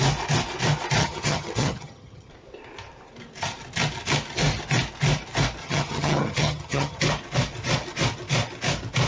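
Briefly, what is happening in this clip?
Onion being grated by hand on a stainless steel box grater.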